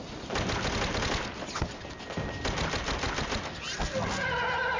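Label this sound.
gunfire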